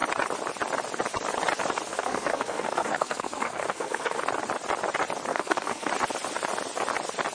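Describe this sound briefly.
Steady rush of wind and tyre noise from a car driving along a snow-covered road, heard from a camera mounted outside the moving car, with a dense crackle through it.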